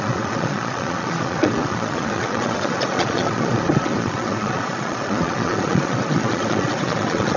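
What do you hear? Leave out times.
Lead battery plates from an old lead-acid battery knocking and scraping now and then as they are pried out and separated, over a steady background hum.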